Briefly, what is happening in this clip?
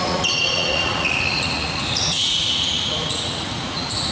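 Sneakers squeaking on a hardwood basketball court in a reverberant gym: many short high squeaks, mostly in the first two-thirds, with a few sharp thuds.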